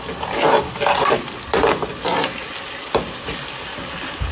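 A spatula stirring and scraping through onions, tomato and green chillies frying in oil in an aluminium pot, a few sharp scraping strokes over a steady sizzle.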